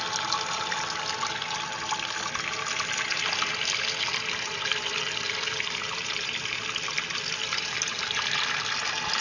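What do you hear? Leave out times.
Victorian Shanks "Reliable" cast-iron cistern being flushed by its weight-block mechanism.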